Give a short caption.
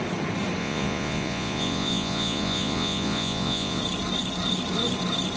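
Twin-screw snack extruder line running: a steady mechanical drone of motors and machinery with a low hum and several steady tones.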